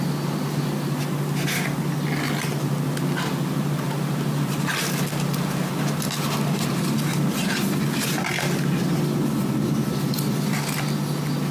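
Paper leaflets and a cardboard box being handled, giving scattered rustles and light taps over a steady low hum.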